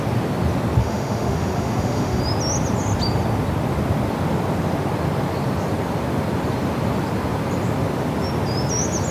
erkrath, neandertal, wildgehegehimmel
morgens am wildgehege - am himmel überflug der verkehrsmaschinen in richtung düsseldorf flughafen
soundmap nrw:
social ambiences/ listen to the people - in & outdoor nearfield recordings